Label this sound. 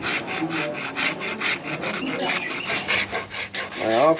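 hoof rasp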